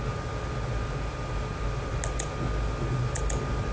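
Computer mouse button clicking: a quick press-and-release pair about two seconds in, another a second later, and a single click near the end, over a faint steady hum.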